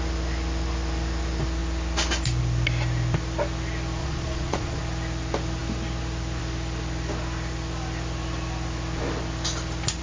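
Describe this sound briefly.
Sharp RP-107C linear-tracking turntable mechanism working between tracks.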